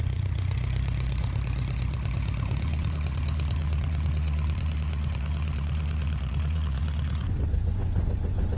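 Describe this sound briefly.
De Havilland Tiger Moth's inverted four-cylinder Gipsy engine running steadily at idle on the ground just after starting, heard close up from the wing with rushing propeller air.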